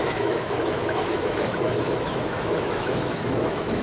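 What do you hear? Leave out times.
Steady wash of running, trickling water, with many small ticks scattered through it.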